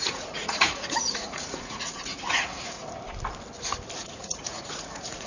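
A small white dog whimpering and yipping in short, separate bursts while it is being scratched: eager, excited begging for attention. A few dull bumps come near the end.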